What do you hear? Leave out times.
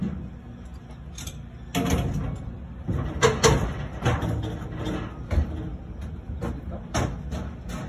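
Irregular metal knocks and clanks, many sharp hits at uneven spacing with rougher scraping noise between them, from repair work on the steel seat of an amusement boat ride.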